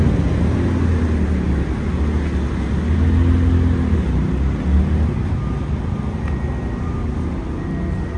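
City traffic on wet streets: a low engine rumble from passing vehicles, louder in the first half, over a steady hiss of rain and wet tyres. A few faint short high tones come in the second half.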